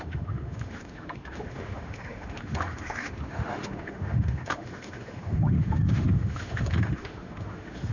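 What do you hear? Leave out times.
Water sloshing against a wooden outrigger boat, with irregular knocks and thumps on the hull as a trap rope is hauled in over the side.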